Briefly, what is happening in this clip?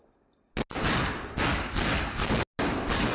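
Aerial fireworks going off close by.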